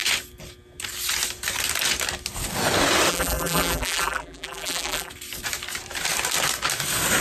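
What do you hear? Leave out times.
Backing paper being peeled off a peel-and-stick floor plank: a dense crackling of the adhesive letting go, in several pulls.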